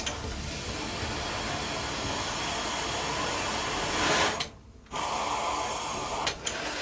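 Steam rushing through a steam locomotive's injector as its steam valve is opened by hand to feed water into the boiler: a steady hiss that cuts out briefly about halfway, with a sharp click a little later.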